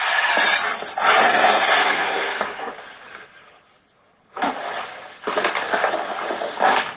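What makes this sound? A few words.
noise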